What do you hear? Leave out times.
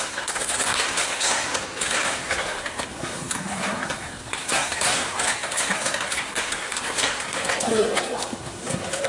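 Stiga Play Off 21 table hockey game in play: a continuous, irregular clatter of clicks and knocks as the control rods are pushed, pulled and twisted and the plastic players strike the puck and each other.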